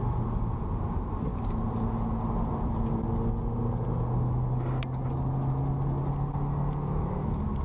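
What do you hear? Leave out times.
Turbocharged flat-four engine and Nameless Performance cat-back exhaust of a 2015 Subaru WRX heard from inside the cabin at a steady cruise, over road and tyre noise.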